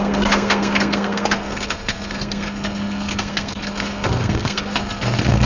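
Automatic chain-making machine running: rapid metallic clicking and clattering over a steady hum. From about four seconds in, a low buzz comes and goes in short pulses as the links are welded.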